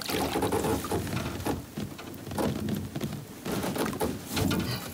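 A hooked pike thrashing at the surface beside an aluminium boat: faint, irregular water splashing and pattering.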